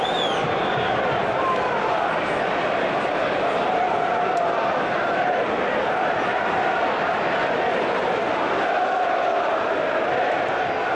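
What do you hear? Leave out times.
Football stadium crowd: a steady mass of voices, with fans chanting in long held notes.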